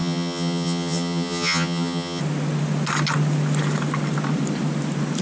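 Light plastic clicks and knocks from a dog puzzle feeder's sliding rods as a red fox noses and pushes at them: one knock about one and a half seconds in, a quick double click a second and a half later, then a few fainter ticks.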